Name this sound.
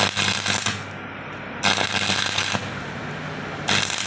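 arc welder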